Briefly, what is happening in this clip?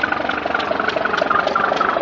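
British Rail Class 121 diesel railcar with its underfloor diesel engine running and a rhythmic beat as it moves along the platform.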